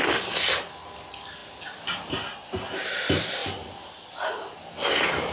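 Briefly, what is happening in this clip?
Close-miked eating by hand: slurping food off the fingers and heavy breaths, with small clicks of fingers and food on a steel plate.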